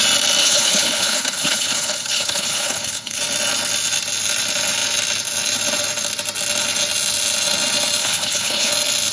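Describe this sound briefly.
MIG welding arc crackling and hissing steadily as a weld is run on a steel ring.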